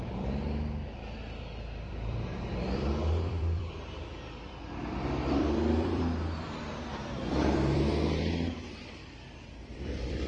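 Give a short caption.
1994 Kenworth T600's 12.7-litre Detroit Diesel engine pulling hard, revs climbing and dropping back several times as it shifts up through the gears.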